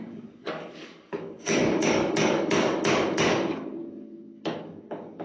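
Body hammer striking the coupe's steel roof panel against a dolly, working out the caved-in dent: about a dozen blows, including a quick run of about three a second in the middle. The sheet metal rings briefly after the blows.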